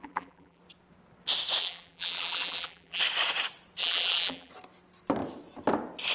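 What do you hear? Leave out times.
A few light clicks and knocks of a hand tool working in the holes of a wooden chair seat.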